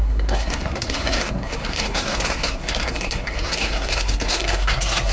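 Crinkling and crackling of cardboard packaging and plastic wrapping as a hose and small parts are handled and unwrapped, a dense run of small crackles over a steady low hum.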